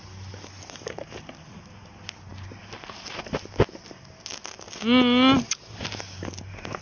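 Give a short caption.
Light scattered clicks and taps of a wooden spoon scraping the last fried vegetables out of a plastic bowl into a cast-iron cauldron of soup over a wood fire, with the fire crackling.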